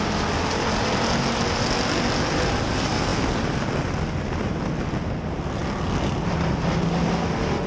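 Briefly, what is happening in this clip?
Stock-car engines running hard in a racing pack, heard from an onboard camera on one of the cars.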